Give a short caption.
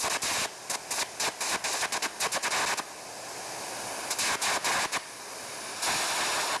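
Air carbon arc gouging on a 1-inch steel plate: the carbon electrode's arc crackling under the hissing compressed-air jet as it blows molten metal out of the groove. It goes in stop-start bursts, first rapid short strikes.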